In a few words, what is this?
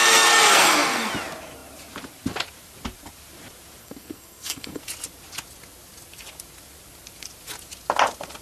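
router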